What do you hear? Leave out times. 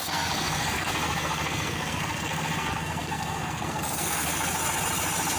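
Engine-driven homemade bandsaw mill running steadily while its blade saws lengthwise through a teak log into boards.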